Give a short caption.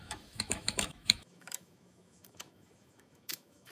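Small metal clicks, taps and scrapes of hand work on a cast-iron brake master cylinder: the piston and a thin pick working at the cylinder bore.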